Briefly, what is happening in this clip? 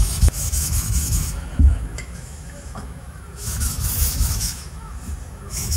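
Small deba kitchen knife stroked on a wet 2000-grit whetstone.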